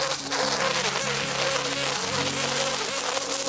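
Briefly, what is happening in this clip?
Husqvarna 115iL battery string trimmer with a nylon cord head, its motor giving a steady, slightly wavering whine as it cuts grass.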